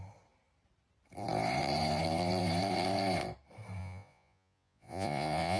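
Loud snoring: two long snores of about two seconds each, each followed by a short, softer breath out, with silent pauses between.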